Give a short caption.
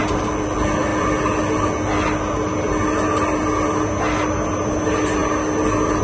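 ALCK6140X1000 CNC lathe running.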